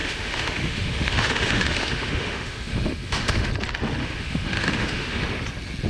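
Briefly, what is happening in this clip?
Wind rushing over the microphone and a Marin Alpine Trail XR mountain bike's tyres rolling fast over a rough dirt trail, with occasional knocks and clatter as it hits bumps.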